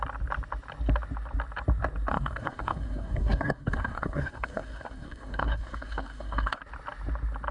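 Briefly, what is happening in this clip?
Airsoft guns firing.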